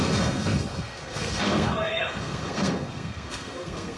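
Voices in the background with a loud knock or bang about one and a half seconds in and a smaller one near three seconds.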